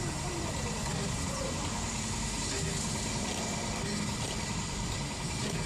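Steady low mechanical rumble of an engine running at rest, with a few faint clicks.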